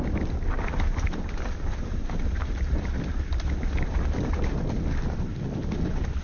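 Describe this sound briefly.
Wind buffeting a helmet-mounted camera's microphone during a fast mountain-bike descent, a steady low rumble, over the noise of tyres running on a dirt trail and scattered short clicks and rattles from the bike.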